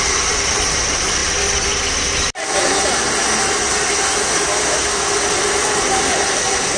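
Steady rushing background noise with a low rumble and faint voices in it, cut off for an instant about two seconds in.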